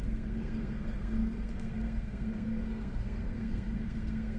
from/behind window, Mladinska, Maribor, Slovenia - trumpet, melting snow
trumpet, gas furnace, melting snow, cars